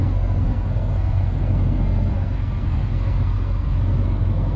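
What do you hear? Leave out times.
A Ford Model T's four-cylinder engine running steadily at road speed, mixed with wind and tyre noise in the open cab.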